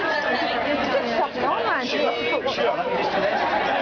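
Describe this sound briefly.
Crowd chatter: many voices talking at once close by, overlapping so that no single speaker stands out.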